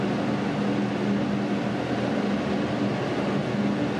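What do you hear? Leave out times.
Steak sizzling on a hot grill, a dense steady crackle over a constant low hum.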